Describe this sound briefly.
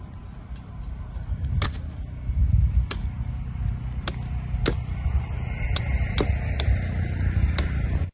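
A knife chopping and trimming a thin wooden branch: a series of sharp, irregularly spaced knocks of the blade striking the wood, over a low rumble.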